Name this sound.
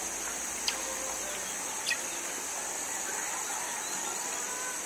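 ambient noise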